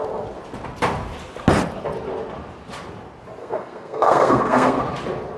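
A bowling ball lands on the lane with a sharp thud about one and a half seconds in and rolls down the lane. About two and a half seconds later it crashes into the pins in a loud clatter that dies away within a second.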